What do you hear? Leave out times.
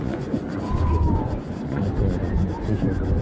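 Close rubbing and scraping handling noise as hands work a jig and spinning reel right by the microphone.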